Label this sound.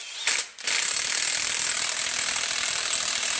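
impact wrench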